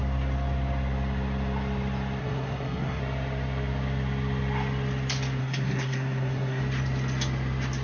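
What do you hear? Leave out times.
A steady low machine hum, with scattered clicks and knocks from handling equipment.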